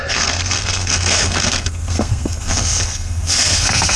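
Rustling and crinkling of a bag or packaging being handled, with a few light knocks, over a steady low hum.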